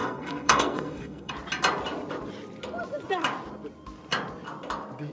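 A key being worked in a stiff, rusty lock on a metal door, with irregular metallic clicks and rattles. The lock is rusted and needs oil.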